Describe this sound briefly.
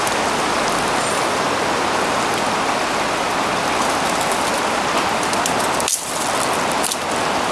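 Steady rushing of river water, with faint scattered crackles from a small twig fire.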